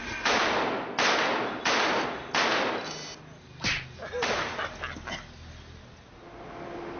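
Four pistol shots about 0.7 s apart, each ringing on in the hard-walled range, followed by a burst of quicker sharp hits and a held tone from the title sting.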